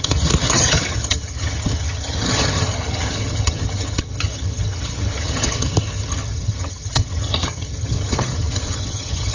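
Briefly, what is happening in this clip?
Wood fire crackling in a small titanium firebox stove, with scattered sharp pops and clicks, a few of them much louder than the rest.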